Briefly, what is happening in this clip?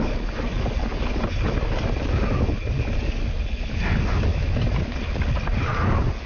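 Wind rushing over the microphone while a mountain bike descends a rough dirt trail, its tyres rumbling over the ground and the bike rattling with a steady run of small knocks.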